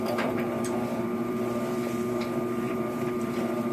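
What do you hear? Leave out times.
Electric pottery wheel's motor humming steadily, with a few even tones, as the wheel turns slowly under a clay cylinder being shaped.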